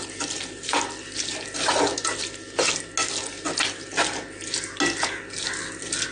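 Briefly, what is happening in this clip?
Spatula stirring and scraping pumpkin and onion pieces around a frying pan.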